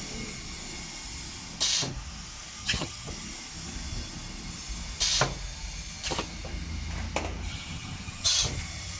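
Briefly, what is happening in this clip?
Pneumatic mooncake forming press cycling.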